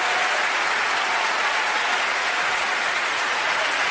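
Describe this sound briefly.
Large audience applauding a solo piano performance.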